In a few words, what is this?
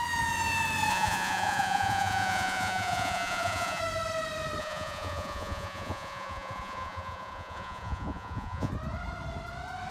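siren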